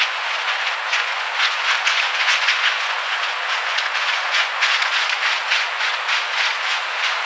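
Coyote's footsteps rustling through dry leaf litter: a string of soft, irregular crackles that thin out as it walks away.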